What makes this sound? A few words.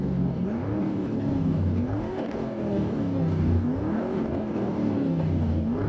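car engine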